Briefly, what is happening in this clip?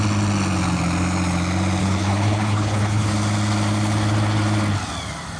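Engines of modified off-road trucks revving and labouring as they churn through deep mud.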